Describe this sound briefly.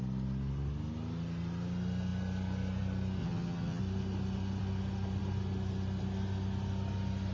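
Engine of a small roofed utility vehicle running.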